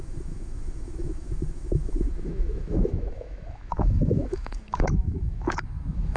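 Water sloshing against a waterproof camera housing at the surface: a low, muffled rumble, joined from about two and a half seconds in by a run of sharp splashing clicks as small waves break over the housing.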